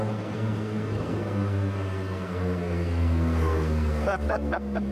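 Chevrolet Corsa's engine and exhaust running at low revs as the car drives slowly up and approaches. The low droning note shifts a little in pitch and grows louder as it nears. A few short sharp sounds come about four and a half seconds in.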